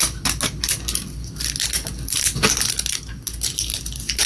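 Crinkly plastic wrapping being peeled and torn by hand off a toy surprise ball: a run of irregular short crackles and rips.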